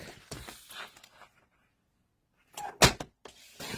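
Patterned paper being slid and lined up on a paper trimmer, with soft handling noises and one sharp click about three seconds in.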